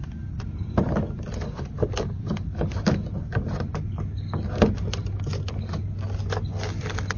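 Plastic bubble gun being handled and fitted onto its plastic tray: a scatter of clicks, clacks and light knocks of hard plastic on plastic and on a ribbed liner.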